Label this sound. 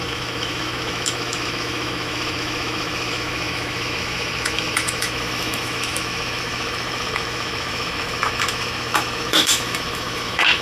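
containers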